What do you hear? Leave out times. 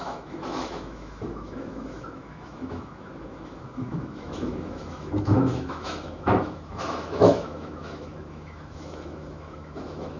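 Scattered light knocks and clatter in a quiet room.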